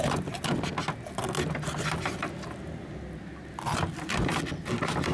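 Knife cutting a carp into chunks on a wooden board: a quick run of sharp crunches and scrapes as the blade goes through the scaly skin and knocks the board, in two bursts with a pause between them.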